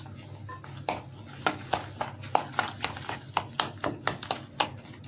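Spoon stirring and mashing a wet batter of bread pieces and beaten eggs in a bowl, the spoon clicking and tapping against the bowl about three times a second.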